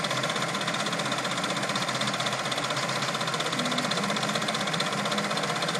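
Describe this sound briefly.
Brother multi-needle embroidery machine running steadily as its needle stitches a monogram letter into a red velvet stocking cuff.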